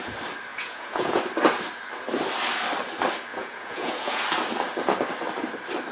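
Hands and body shifting and sliding on vinyl-covered folding gym mats: irregular rustling and soft knocks, with a couple of brief high squeaks about half a second in.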